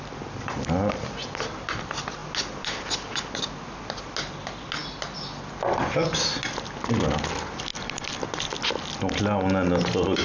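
Utensil clicking and scraping against a glazed ceramic bowl as bow-tie pasta is tossed with pesto, giving irregular sharp clicks throughout. A voice murmurs briefly about a second in and again around six to seven seconds.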